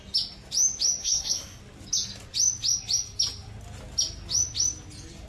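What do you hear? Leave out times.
Caged Javan bush lark (branjangan) of the Papuan 'aliena' type singing.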